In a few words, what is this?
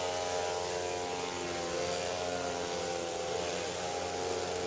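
small engine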